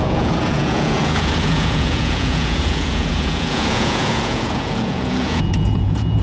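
Spray jets of a touchless automatic car wash pounding the car, heard from inside the cabin over the steady low idle of a Dodge Challenger Hellcat's supercharged 6.2-litre HEMI V8. The spray stops about five seconds in, leaving the engine rumble.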